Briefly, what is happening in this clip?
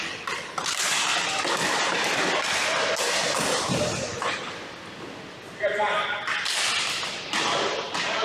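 Ball hockey play in a gym hall: repeated sharp knocks of sticks striking the ball and the hardwood floor, echoing in the large room. Players' voices call out at times between the hits.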